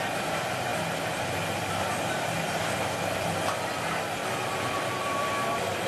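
Oil sizzling in large woks of deep-frying food over gas burners: a steady hiss with a low hum underneath.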